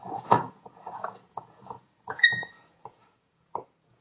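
LED light bulb being screwed by hand into an E27 socket: its threaded metal base grates and clicks in the socket threads in short, irregular bursts, with a brief ringing ping about halfway through. Toward the end only a few single clicks remain as the bulb seats.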